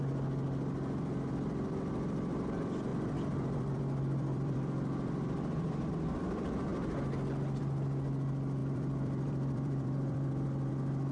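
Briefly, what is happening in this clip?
Steady engine and rotor noise of a light helicopter heard from inside its cabin while it hover-taxis close to the ground.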